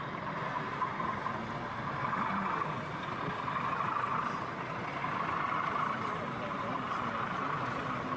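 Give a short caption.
Steady diesel engine sound from a sound-fitted OO gauge model Class 37 locomotive, heard over the chatter of a crowd in an exhibition hall.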